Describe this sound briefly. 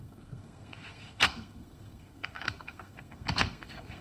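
Small scattered metal clicks and taps of a precision screwdriver and its bit working the tiny screws of a folding knife as the screws are started.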